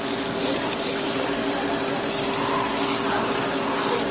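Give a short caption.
Water spraying steadily from a spray nozzle onto a filleted black sea bream and a plastic crate, a loud even hiss as the fish is rinsed of scales and blood.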